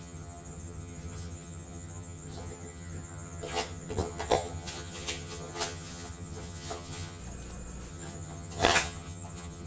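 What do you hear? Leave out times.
Trading-card packs and cards being handled on a table: about a dozen scattered soft taps and clicks.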